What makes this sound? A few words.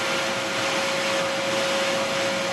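vacuum cleaner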